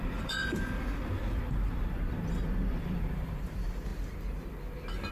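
650 ml Tuborg Strong glass beer bottles clinking as they are taken out of a cardboard case and stood on a table: a sharp ringing clink about half a second in and another near the end. A steady low rumble runs underneath.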